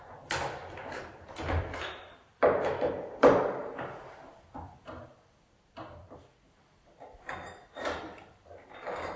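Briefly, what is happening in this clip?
Screwdriver work on a metal lock escutcheon fitted to a wooden door: irregular scrapes, clicks and knocks of tool, plate and screws against metal and wood, with some high metallic clinks.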